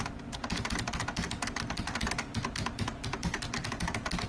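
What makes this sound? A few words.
clicks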